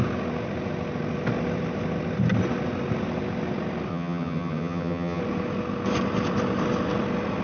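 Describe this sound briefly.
Hydraulic excavator's diesel engine idling steadily.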